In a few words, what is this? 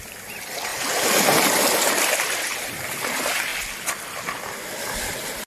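waves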